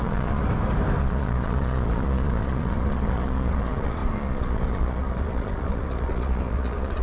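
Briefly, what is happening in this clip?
Class 44 'Peak' diesel locomotive passing close and pulling away under power, its engine running with wheels on the rails, the sound fading steadily as it goes.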